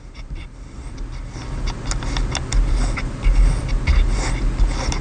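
Room noise, with an open window, picked up by a USB condenser microphone whose gain knob is being turned up to maximum: the background noise rises steadily in level. Small clicks and rubbing come from fingers on the wobbly gain knob, and a low rumble is strongest midway.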